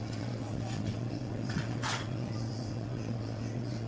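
Near-quiet room with a steady low hum, and two brief soft rubbing swishes about two seconds in from wet clay coils being smoothed by hand and sponge inside a bowl mold.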